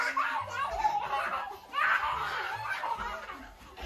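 Young children laughing and squealing with delight, in two main bursts about two seconds apart.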